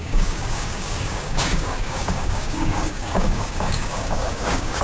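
A whiteboard being wiped with a cloth duster: repeated dry rubbing strokes across the board, starting a moment in.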